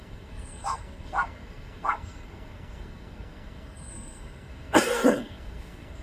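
Dogs barking in the park: three short faint barks about half a second in, then a louder double bark about four and a half seconds in.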